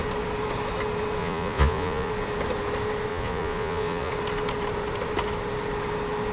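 Light clicks and handling noise of cable plugs being pushed into the back of a DVR, with one soft knock about one and a half seconds in, over a steady faint hum.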